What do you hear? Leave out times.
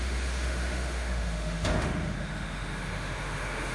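Diesel engine of a JCB 722 articulated dump truck running as the truck drives slowly past, its pitch shifting as it turns and moves on.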